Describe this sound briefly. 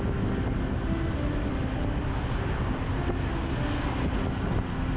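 Steady wind rush on a helmet-mounted camera's microphone while riding a motorbike, mixed with road and traffic noise.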